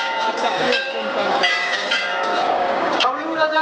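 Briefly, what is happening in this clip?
Brass temple bells struck again and again, their ringing tones overlapping, over the constant chatter of a large crowd.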